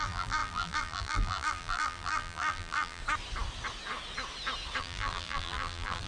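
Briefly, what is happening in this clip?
Egyptian geese calling.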